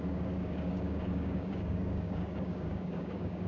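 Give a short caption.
Steady engine hum and road noise heard from inside the cabin of a moving passenger bus.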